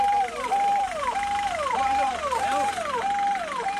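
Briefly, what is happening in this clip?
Ambulance siren sounding a fast repeating wail: each cycle holds a steady note briefly.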